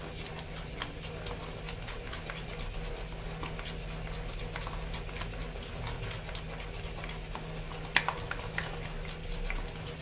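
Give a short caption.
Plaster of Paris and water being spatulated by hand in a plaster bowl: a steady run of faint scraping and clicking strokes.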